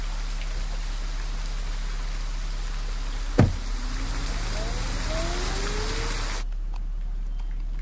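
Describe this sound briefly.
Heavy rain pouring steadily.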